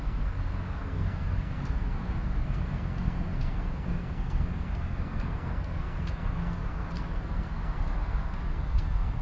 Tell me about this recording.
soundmap: cologne/ nrw, project: social ambiences/ listen to the people - in & outdoor nearfield recordings